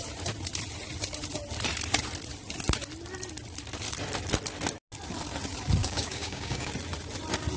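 Wood fire crackling with many small clicks under an iron saç griddle, over a low rumble, while doves coo in the background. The sound cuts out for a moment a little over halfway.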